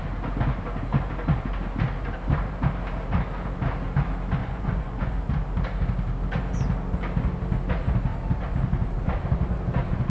Washington Park, South Doctor Martin Luther King Junior Drive, Chicago, IL, USA - park sounds by pond with drums
Recorded after the Bud Biliken Day Parade, an African American festival in Chicago celebrating the start of the new school year.
10 August 2013, 15:00